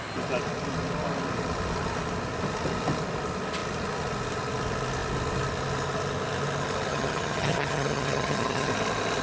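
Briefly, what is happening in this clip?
Light road traffic.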